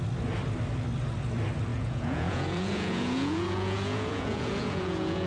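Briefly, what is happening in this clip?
Cadillac CTS-V's V8 launching down a drag strip: a steady low engine hum.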